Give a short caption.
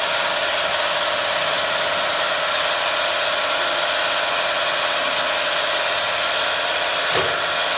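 CNC router running: a steady spindle whine over a loud rushing machine noise.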